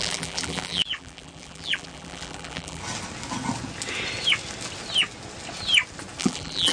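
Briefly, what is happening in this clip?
Beaten egg and red onion frying in a black iron pan, sizzling, with a metal spoon and spatula scraping and clicking against the pan.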